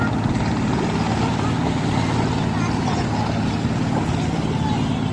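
A steady, low engine drone that does not change, with faint voices in the background.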